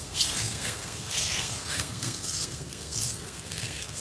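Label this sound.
rubbing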